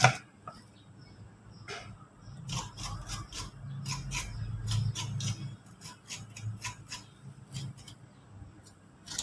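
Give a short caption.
Small kitchen knife cutting small red onions on a round wooden chopping board: irregular clusters of short, sharp knocks of the blade on the wood, with quieter scraping as the skins are peeled off by hand.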